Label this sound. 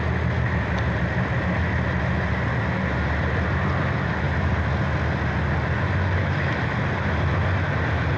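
diesel locomotive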